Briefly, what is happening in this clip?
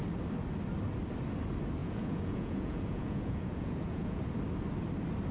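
Steady low rumble of a jet airliner's engines and airflow, heard inside the cabin over the wing during final approach and landing.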